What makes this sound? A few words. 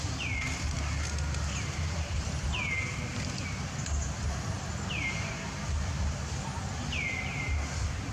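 bird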